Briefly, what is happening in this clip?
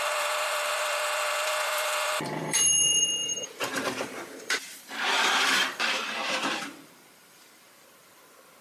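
Jaewon oven-type air fryer running with a steady hum.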